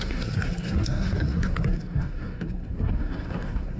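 German shepherd's paws splashing and stepping in shallow water and on wet rock at a riverbank, with a few sharp clicks from steps on stone over a steady low rumble.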